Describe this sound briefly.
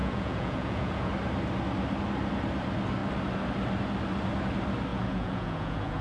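Diesel engine of a Gregoire G106 grape harvester running steadily.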